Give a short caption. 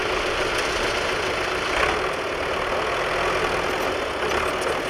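Heavy diesel engines of a small crawler bulldozer and a stuck dump truck running during a cable tow.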